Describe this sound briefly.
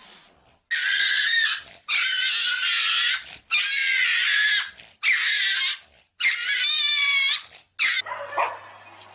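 Dog and cat fighting: a handful of short, separate barks.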